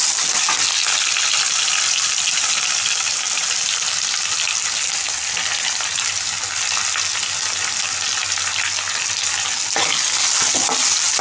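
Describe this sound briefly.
Freshly added chopped onions sizzling in hot oil in a nonstick pan, with a spatula scraping and stirring them now and then.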